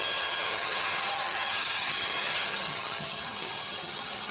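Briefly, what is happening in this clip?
Handheld power tool cutting at a car's fender and side skirt.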